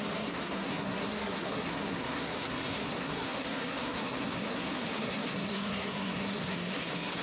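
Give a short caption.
1953 Chevrolet truck's inline-six engine idling steadily with the hood open.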